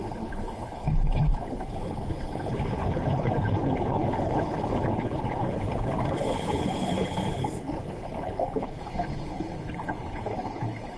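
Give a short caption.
Muffled underwater noise picked up by a diver's camera.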